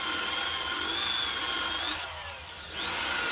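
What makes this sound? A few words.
power drill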